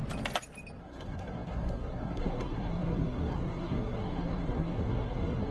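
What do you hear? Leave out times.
Car cabin noise while driving through heavy rain: road and rain noise.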